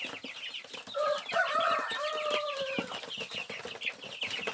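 A flock of chicks and half-grown young chickens cheeping constantly, with quick, high-pitched peeps. Between about one and three seconds in, one bird gives a louder, lower, drawn-out call.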